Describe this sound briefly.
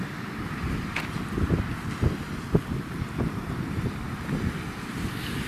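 Wind buffeting the microphone in a flickering low rumble over a steady wash of sea surf.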